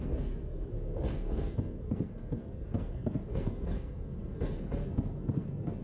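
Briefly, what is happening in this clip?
Passenger train rolling along the track, its wheels clacking over the rail joints in a continuous run of clicks over a steady low rumble.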